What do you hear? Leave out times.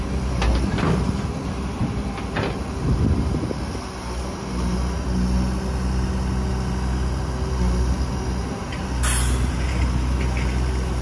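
Kobelco SK250 hydraulic excavator's diesel engine running under load, its note swelling and easing as it digs and swings, with a few sharp clunks of the bucket and soil.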